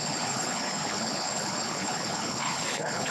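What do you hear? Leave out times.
Steady insect chorus, a high even hiss with a thin steady whine on top.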